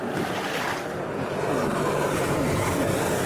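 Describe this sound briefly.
Steady rush of choppy water and wind, with a low engine drone from the Sea-Doo personal watercraft that pumps water up the hose to the Jetovator.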